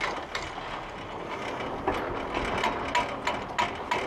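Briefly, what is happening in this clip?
Fixed-grip triple chairlift, built by SACIF in 1984, running with a steady mechanical clicking and rattling.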